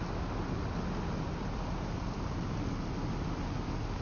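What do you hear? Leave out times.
Ultralight trike rolling out along a runway after touchdown, slowing down: a steady rush of wind over the wing-mounted camera together with the trike's engine running at low power.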